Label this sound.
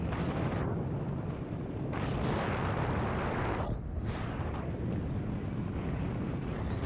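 wind noise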